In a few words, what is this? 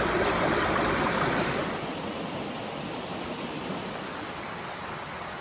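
stream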